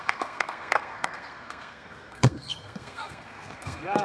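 Table tennis ball bouncing, a run of light clicks about three a second, then sparser clicks and one heavier thump about two and a half seconds in.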